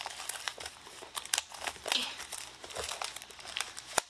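Plastic shrink-wrap on a Pokémon Elite Trainer Box crinkling and crackling in irregular sharp bursts as fingers pick and pull at it, struggling to get the wrap open.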